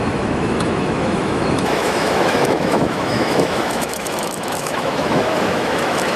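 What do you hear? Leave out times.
Street traffic noise with wind rushing over the microphone while cycling along a city street.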